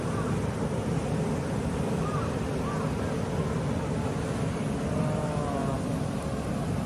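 Steady low rumbling outdoor noise, with faint voices of a crowd now and then.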